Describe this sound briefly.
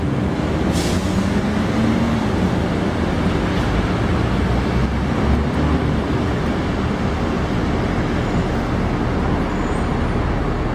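LA Metro light-rail train (Siemens P2000 cars) rolling along street track with a steady rumble from its motors and wheels. In the later part a steady high-pitched metal squeal sets in and holds.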